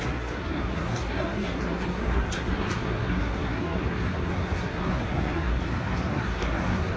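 Tokyo Monorail car running at speed, heard from inside the car: a steady low rumble with a constant hum over it.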